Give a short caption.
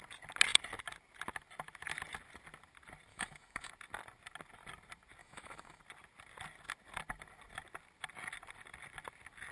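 Heard underwater: crabs' shells and legs clicking and scraping on a crab trap's mesh, a dense crackle of small knocks over a low hiss.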